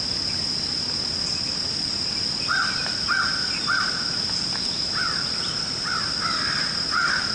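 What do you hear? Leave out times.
Steady high-pitched drone of insects.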